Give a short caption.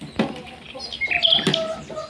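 Domestic hens in a hen house calling and clucking, with scattered high chirps, over short clicks and rustles of eggs being lifted out of straw and set into a plastic colander.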